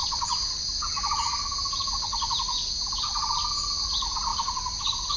沙坑農路, Hengshan Township - birds sound
birds sound, Morning in the mountains, Insects sound, Binaural recordings, Sony PCM D100+ Soundman OKM II
Hsinchu County, Taiwan, 12 September 2017